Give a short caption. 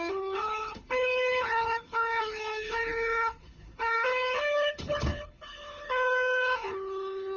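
Indonesian telolet bus horn, a multi-tone air horn, playing a quick tune of held notes that step up and down in pitch.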